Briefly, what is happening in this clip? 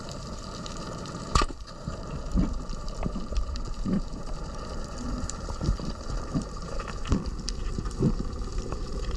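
Underwater audio picked up through a camera's waterproof housing while diving.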